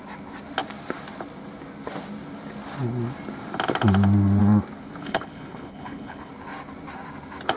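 Paintbrush dabbing and scratching faintly on canvas, with a few light clicks. A low buzzing tone sounds briefly about two and a half seconds in, then again, louder, for most of a second just after four seconds.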